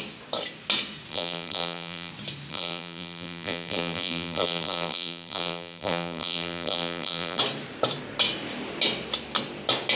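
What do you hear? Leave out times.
A steel wok ladle scraping and clanking against a black wok while dried squid, coriander root and garlic stir-fry in oil over low heat, with a steady sizzle beneath.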